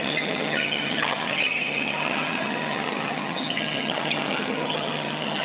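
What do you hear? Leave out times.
Badminton rally: sharp cracks of rackets striking the shuttlecock.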